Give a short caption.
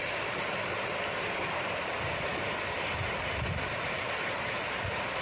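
Steady rain falling, an even hiss.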